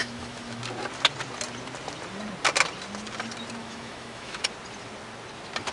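Hands taking apart a sheet-metal computer case: irregular metal clicks, taps and clanks of the case and its parts being handled, with a louder clatter about two and a half seconds in.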